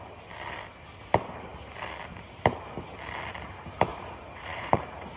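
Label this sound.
fireworks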